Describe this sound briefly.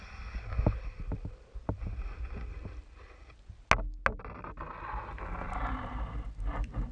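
Muffled boat and water noise heard through an underwater camera: a steady low hum from the boat, with water washing and bubbling over the housing and scattered knocks.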